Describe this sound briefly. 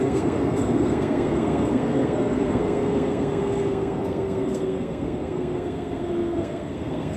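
Keikyu New 1000 series electric train braking into an underground station: the rumble of wheels on rail fades as it slows. Over the rumble, the whine of its Siemens GTO VVVF ("Doremifa") inverter and traction motors glides down in pitch in several steps.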